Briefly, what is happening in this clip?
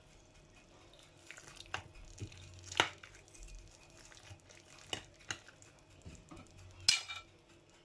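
Slotted serving spatula scraping and tapping against a glass baking dish as baked macaroni cheese is cut and lifted out: scattered clicks and short scrapes.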